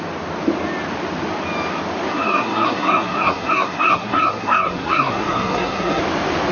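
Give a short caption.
Surf breaking and washing up a sandy beach.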